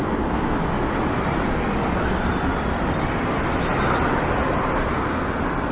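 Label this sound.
traffic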